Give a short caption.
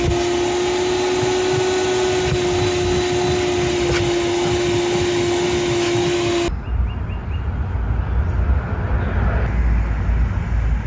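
Vacuum cleaner starting after a few knocks and running steadily with a constant motor whine.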